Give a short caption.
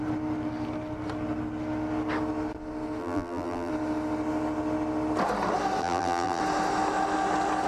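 Volumetric concrete mixer truck running with a steady mechanical hum.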